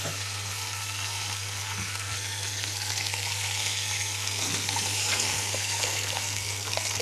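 Hot water poured in a stream into a pot of hot oil holding a stuffed duck: a steady splashing hiss with sizzling.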